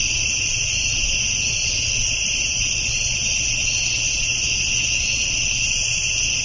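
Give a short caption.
Steady chorus of night insects: a continuous high-pitched drone that never breaks.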